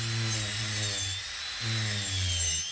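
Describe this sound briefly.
Parkside cordless angle grinder with a 125 mm rasping disc, grinding into soft pine. A rough, buzzing rasp comes and goes as the disc bites and lifts off. Each time it bears down, the motor's high whine dips in pitch, and it makes easy work of the wood.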